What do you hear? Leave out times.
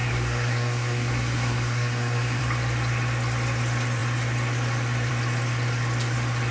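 Steady low hum over a constant background hiss, unchanging throughout.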